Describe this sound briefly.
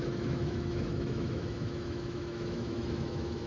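Hydraulic power pack (electric motor and pump) of a scrap metal baler running with a steady hum.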